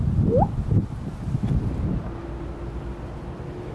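Wind rumbling on the microphone outdoors, with a short rising tone about half a second in and a faint steady hum in the second half.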